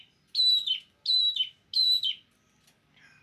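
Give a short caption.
A caged half-black-headed long-tailed shrike calling.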